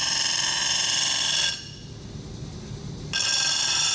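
Sheet glass pressed against the spinning, water-fed grinding wheel of a Mercer engraving lathe, engraving into it: a loud, high-pitched whining grind with many overtones. It comes in two stretches of about two seconds each, with a short break between them as the glass is lifted off the wheel.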